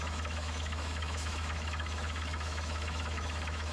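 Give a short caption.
Borewell drilling rig running steadily under load as it drills, its rotary head turning the drill rod in the hole, a loud continuous machine drone with a knocking rattle.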